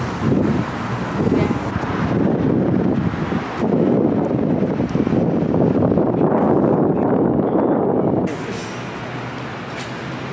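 Traffic on a city street, vehicles running past, with wind on the microphone. The louder traffic noise drops off suddenly near the end.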